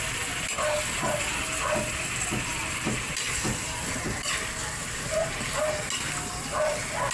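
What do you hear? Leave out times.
Chicken wings sizzling in hot oil in a wok, a steady hiss.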